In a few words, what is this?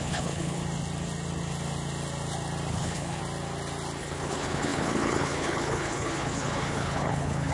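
mower engine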